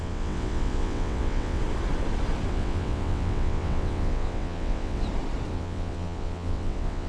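Steady wind buffeting the action camera's microphone in an uneven low rumble, over the wash of ocean surf breaking below the pier.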